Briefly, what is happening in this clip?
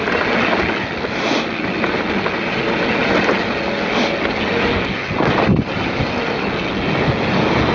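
Mountain bike descending a dirt singletrack at speed: steady tyre noise on dirt and gravel, with the bike rattling and clicking over the bumps and wind noise on the handlebar microphone.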